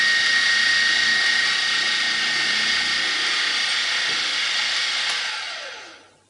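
Milling machine spindle with a drill chuck running with a steady whine, then switched off and winding down in pitch to a stop about five and a half seconds in.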